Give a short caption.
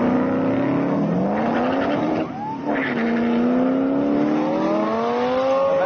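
Several sports car engines accelerating away one after another. Each revs up and drops back as it shifts gear, so the pitch climbs and falls again and again.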